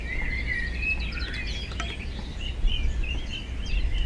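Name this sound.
bird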